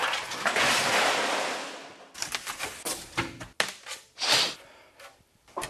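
A roof panel and pink rigid foam insulation boards being pulled off a camper roof frame. First a long scraping slide fades out over about two seconds, then a run of scattered light knocks and rustles as the foam boards are lifted and tossed.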